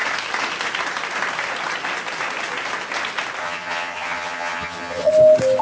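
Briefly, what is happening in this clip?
A band's last notes cut off.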